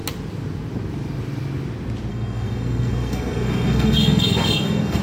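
A motor vehicle's engine rumbling past, growing louder to a peak about four seconds in. A brief high chirping comes near the peak.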